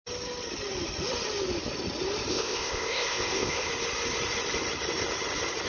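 Hoverboard-powered electric go-kart driving on asphalt: a steady electric motor whine that dips and rises in pitch a few times in the first couple of seconds, then holds steady, over a low rumble.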